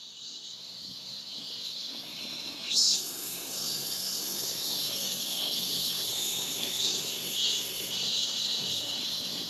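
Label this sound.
insects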